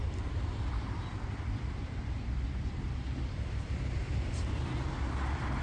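City street ambience: a steady low rumble of road traffic, with a swell of passing-vehicle noise near the end.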